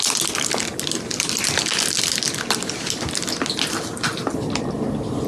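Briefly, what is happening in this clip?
Paper wrapper of a McDonald's sausage muffin crinkling as it is handled and opened.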